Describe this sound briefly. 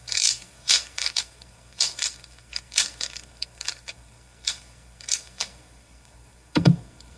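A 3x3 speedcube being turned quickly by hand during a speedsolve.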